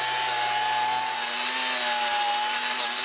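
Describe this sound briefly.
Chainsaw running at high revs as it carves into the oak trunk, its pitch dipping and wavering as it bites into the wood.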